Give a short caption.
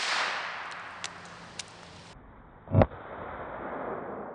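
Silver Salute firecrackers going off.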